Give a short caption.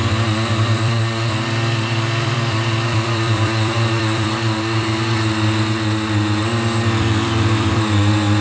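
Small 43cc petrol engines of CY50 mini rotary cultivators running steadily under load while their six-blade rotary tines till soil, more than one machine at a time.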